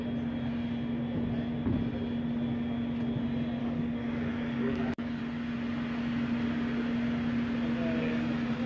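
Steady machine drone with a constant low hum tone, like an engine or fan running. One sharp knock about one and a half seconds in, and the sound cuts out for an instant about halfway.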